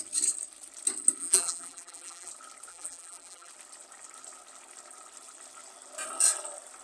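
Thick carrot halwa bubbling and spluttering as its sugar syrup boils down in an aluminium pressure-cooker pan. There are a few sharp clicks in the first two seconds and a louder burst of bubbling about six seconds in.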